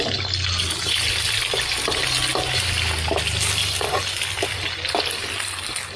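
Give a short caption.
Pickled garlic sizzling in a hot wok while a metal spatula stirs it, knocking and scraping against the pan at irregular moments.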